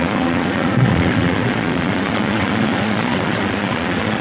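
Crane's engine running steadily while it hoists a submerged truck, with a dull thump about a second in.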